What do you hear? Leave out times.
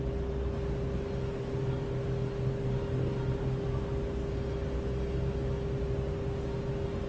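A steady mechanical hum: one constant mid-pitched tone over a low drone, unchanging throughout.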